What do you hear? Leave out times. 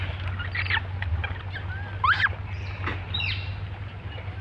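Birds chirping.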